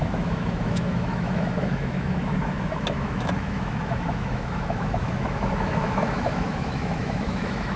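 Steady low rumble of a car's engine and road noise heard inside the cabin, with other traffic going by and a few light clicks.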